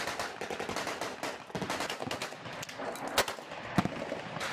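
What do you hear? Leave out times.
Rapid automatic gunfire from several assault rifles, shots packed close together and overlapping.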